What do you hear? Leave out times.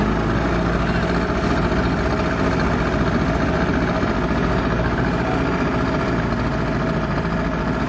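Boat engine running steadily at an even pitch.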